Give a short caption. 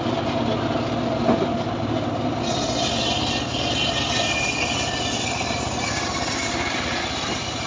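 Homemade circular saw bench ripping a mahogany log lengthwise, the blade cutting steadily through the wood over the machine's running engine.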